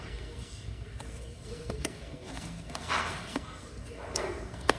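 Small folding knife slitting the plastic shrink-wrap on a tablet box: faint scraping and crinkling of plastic with a few light clicks, with short louder swishes about three and four and a half seconds in.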